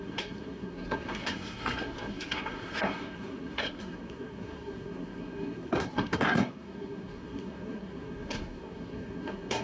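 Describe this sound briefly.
Kitchen clatter: scattered knocks and clicks of cupboards, dishes and utensils being handled and set down.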